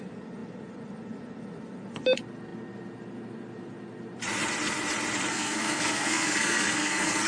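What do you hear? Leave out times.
A few sharp taps of a cat's paws striking wooden cabinet doors.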